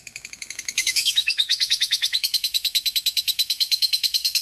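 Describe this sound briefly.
Lovebird ngekek.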